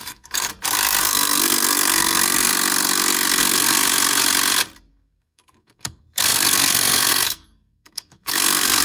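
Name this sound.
impact wrench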